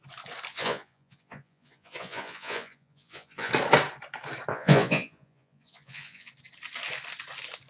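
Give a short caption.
Hands opening a cardboard hobby box of hockey cards and tearing open the card packs inside.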